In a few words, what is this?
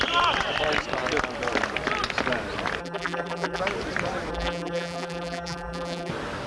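referee whistle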